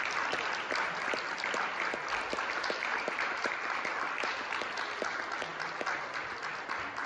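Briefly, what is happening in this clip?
Audience applause.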